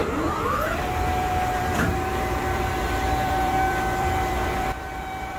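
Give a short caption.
Carrier water chiller's compressor starting up: a knock.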